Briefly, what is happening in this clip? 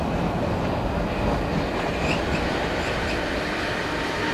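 ÖBB Siemens Vectron electric locomotive running light past, its wheels rumbling on the rails over a steady low hum from its traction equipment.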